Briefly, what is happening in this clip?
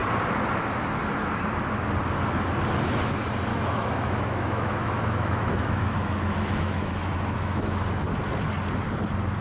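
Road traffic on the highway overpasses: a steady wash of tyre and engine noise with a low engine hum underneath.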